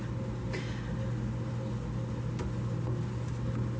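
A deck of tarot cards being shuffled by hand: a few soft, scattered clicks and taps over a steady low hum.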